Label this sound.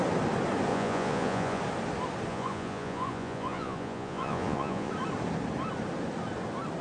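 surf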